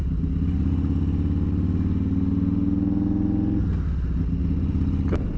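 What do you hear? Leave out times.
Harley-Davidson Road Glide's Milwaukee-Eight 114 V-twin with an aftermarket D&D 2-into-1 exhaust, heard from the rider's seat while pulling away from a stop.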